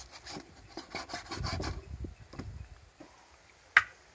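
Kitchen knife sawing through raw chicken on a wooden chopping board: a run of short scraping strokes, then a single sharp knock near the end.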